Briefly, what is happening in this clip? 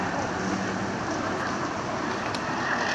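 Steady drone of a river cruise ship's engines and deck machinery passing below, slowly getting quieter.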